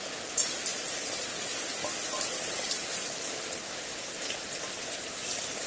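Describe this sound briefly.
Steady rain falling: an even hiss with the sharp ticks of individual drops striking wet leaves and surfaces.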